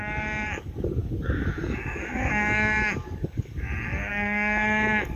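Cattle mooing: three long, steady calls, one at the start, one midway and one near the end.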